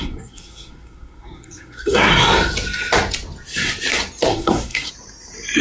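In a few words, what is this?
breathing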